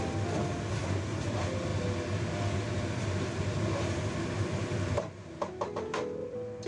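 Eggplant and minced meat sizzling in a wok while a wooden spatula stirs and scrapes through them. About four and a half seconds in, the sizzle stops suddenly and a few sharp knocks follow.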